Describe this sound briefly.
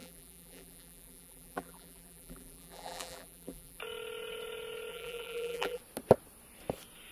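Flip phone being handled: scattered clicks of buttons and handling.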